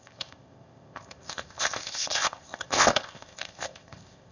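Trading cards being handled and dropped onto stacks on a table: a run of short rustles and clicks of card stock against card stock, thickest about two seconds in and again at three seconds.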